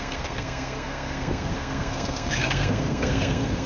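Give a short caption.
Modified Jeep Wrangler TJ's engine running at low revs as it crawls over rock, with scattered knocks and crunches.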